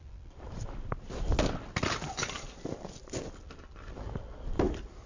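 Workzone splitting axe with a hickory handle striking and splitting logs on a chopping block: two sharp blows about three seconds apart, the first followed by about a second of rough clattering noise.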